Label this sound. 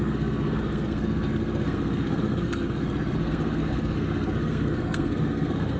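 engine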